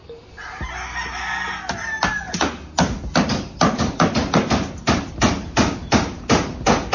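A rooster crows about a second in; then a hammer drives nails into a plywood sheet in a steady run of blows, about three a second.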